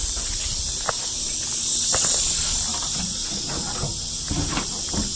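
Insects chirping in a steady high-pitched hiss in the background, with faint footsteps and a few light handling knocks near the end.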